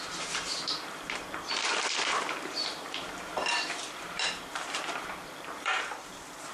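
Spoon scraping and clinking against a glass mixing bowl of thick batter, with a few sharp knocks, the loudest about six seconds in.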